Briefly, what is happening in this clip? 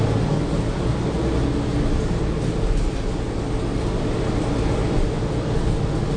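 Cabin sound of a 2017 New Flyer XDE40 diesel-electric hybrid bus under way, its Cummins L9 diesel and hybrid drive running with several steady low tones over road noise.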